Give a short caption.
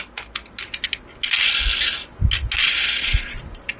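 Small plastic toy cars handled and pushed on a plastic toy track: runs of quick sharp clicks and taps, a few soft thumps, and short scraping stretches of plastic rolling or sliding on plastic.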